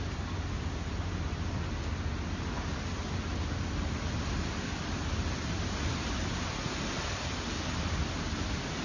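Hurricane-force wind blowing through trees and bamboo, with driving rain: a steady, dense rushing noise with a low rumble. It grows a little louder and hissier from about halfway through.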